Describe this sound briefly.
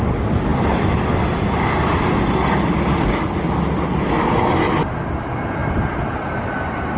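Steady vehicle rumble and roar.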